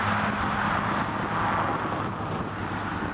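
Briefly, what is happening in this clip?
A road vehicle passing.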